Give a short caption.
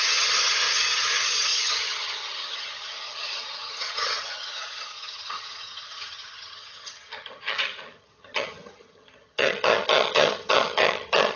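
Angle grinder cutting through the seized steel of old sway bar links, a harsh metal-on-metal grinding in two long runs.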